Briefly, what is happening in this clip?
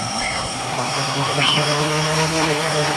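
Birds chirp now and then throughout.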